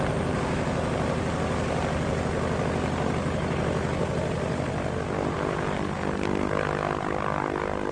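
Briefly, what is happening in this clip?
The two Shvetsov ASh-62IR nine-cylinder radial engines of a Lisunov Li-2T running at low power with propellers turning as the aircraft taxis. The engine note stays steady, shifting slightly in pitch and level.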